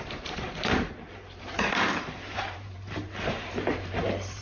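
Cardboard packaging being handled and opened: scraping and rustling of cardboard flaps with two sharp knocks, about one and two seconds in, as the inner product box is pulled out of the outer carton.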